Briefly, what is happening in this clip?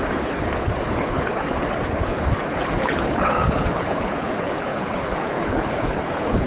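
Small waves lapping at the stony edge of a loch, under a steady wash of light wind on the microphone, with a few brief high chirps.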